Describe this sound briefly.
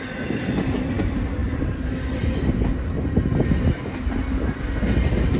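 Long freight train's cars rolling past close by: a steady heavy rumble with the wheels clacking rhythmically over the rail joints.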